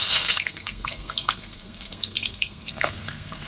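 Whole boiled eggs sizzling loudly in hot oil in a wok, cut off abruptly under half a second in. After that comes a much quieter frying sizzle with scattered pops and crackles, from prawns frying in oil.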